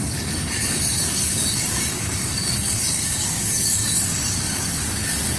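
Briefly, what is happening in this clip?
Kansas City Southern freight train's gondola cars rolling past: a loud, steady rumble of steel wheels on the rails.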